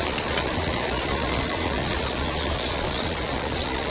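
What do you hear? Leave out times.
Steady outdoor background noise.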